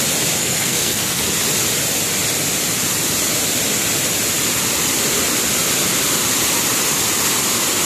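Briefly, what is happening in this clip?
A waterfall rushing down a rocky cascade close by: a steady, unbroken roar of falling water.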